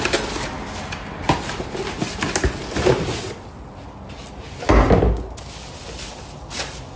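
Scattered clicks and knocks of parts and packaging being handled as a new ATV fuel pump is taken out of its box, with one loud thump about five seconds in.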